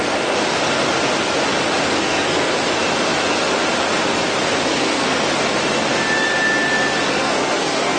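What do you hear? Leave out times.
Steady, loud rushing noise of a corrugated-cardboard single-facer line running.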